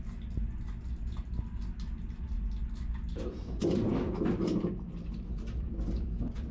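Screaming hairy armadillo eating insects and mealworms from a bowl: a run of small, irregular clicks and crunches. A louder bump and rustle, lasting about a second, comes about three and a half seconds in.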